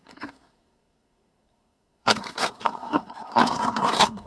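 Twigs and leaves crackling and rustling against a crashed FPV quadcopter's onboard camera as it is handled in a tree: brief rustling at the start, a short gap, then dense crackling and snapping from about one and a half seconds in.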